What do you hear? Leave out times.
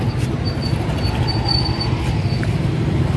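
Steady low engine rumble of motor traffic.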